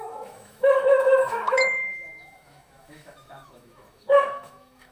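A dog barking in drawn-out, pitched barks: the tail of one falling away at the start, a long bark about a second in, and a short one past four seconds. Just before two seconds in, a brief high ringing tone, like a small ding.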